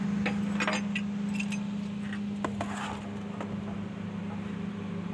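Hitachi 200-class excavator's diesel engine idling steadily, with a scatter of light metallic clinks and knocks in the first few seconds.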